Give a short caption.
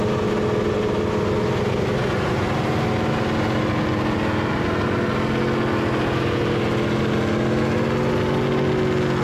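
Engine of a lifted four-wheel-drive ute revving hard through a long burnout, with its tyres spinning on the asphalt.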